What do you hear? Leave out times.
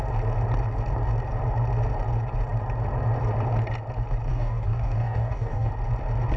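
Bicycle rolling along a paved path heard through a handlebar-mounted GoPro Hero 4: a steady, loud low rumble of wind and road vibration, with occasional light clicks and rattles from bumps.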